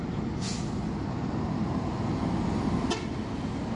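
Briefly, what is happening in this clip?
Heavy truck with a lowboy trailer.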